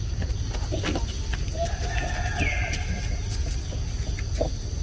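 Forest ambience: a steady high insect drone, with one short animal call about halfway through, a held lower note plus a higher falling note, and scattered light clicks.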